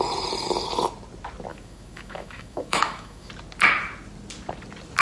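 Coffee slurped from a mug for about a second, then three sharp clicks spaced about a second apart, the last two the loudest.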